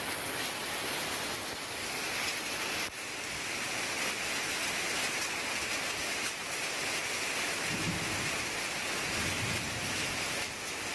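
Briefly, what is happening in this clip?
Heavy rain pouring steadily onto tarpaulins and corrugated metal roofs.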